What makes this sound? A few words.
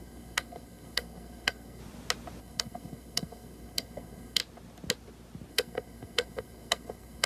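rotary knob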